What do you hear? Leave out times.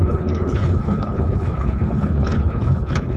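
Car engine and tyre rumble heard from inside the cabin while driving slowly over a concrete lane.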